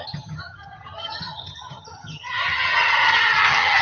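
A volleyball rally in a gym: dull thuds of the ball being played and feet on the court, with players calling out. About two and a half seconds in, loud, high-pitched cheering and shouting suddenly breaks out as the point is won.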